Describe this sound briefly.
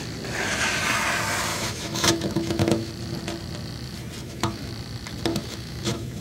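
Fingernails scratching and tapping on a wooden window sill, faint.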